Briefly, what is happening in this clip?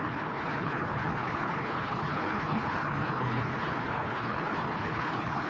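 Steady, even wash of distant city traffic noise.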